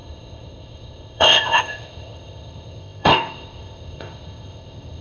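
Two short clinks of glass and ceramic kitchenware being handled, about two seconds apart, each with a brief ring.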